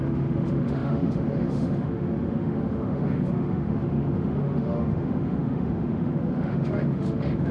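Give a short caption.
Heavy truck's diesel engine running steadily under way, heard inside the cab as a constant low drone with a steady hum.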